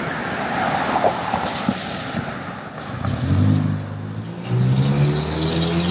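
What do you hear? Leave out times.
Street traffic: a car passes with a swelling rush of tyre noise.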